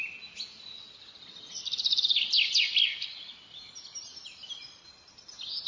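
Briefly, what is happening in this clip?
A small bird singing.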